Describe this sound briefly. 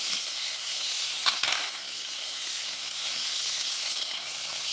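Whole climbing perch frying in hot oil in an iron karahi.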